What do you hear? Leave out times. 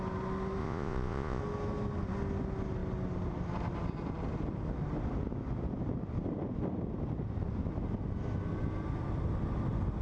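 Motorcycle engine at speed on a race track.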